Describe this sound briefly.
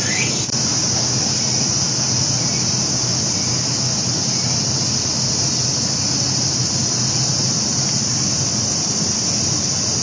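Steady high-pitched drone of a summer cicada chorus.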